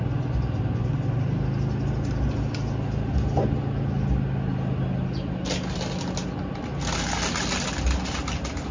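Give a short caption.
Small items being handled on a tabletop.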